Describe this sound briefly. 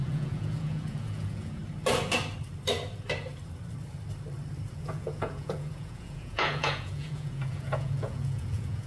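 A dozen or so sharp, scattered clinks and knocks of a plate and utensils against a large aluminium stockpot as dried fish is tipped into the broth and stirred, over a steady low hum.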